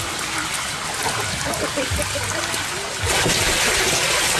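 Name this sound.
running water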